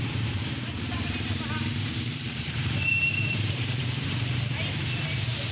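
Motorcycle engines running at low speed in a slow queue of traffic, a steady low hum.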